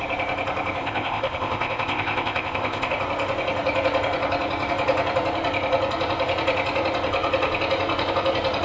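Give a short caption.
Field recording of a small passenger ferry's engine chugging, gradually getting louder as the boat moves closer, heard played back over a loudspeaker in a room.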